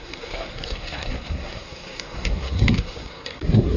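Footsteps swishing through tall dry grass, with an uneven low wind rumble on the microphone and a few faint clicks.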